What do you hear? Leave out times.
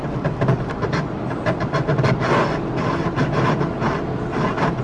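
Police cruiser driving hard at high speed. A steady drone of engine, tyres and wind runs under a rapid, irregular string of knocks and thumps, with no siren wail.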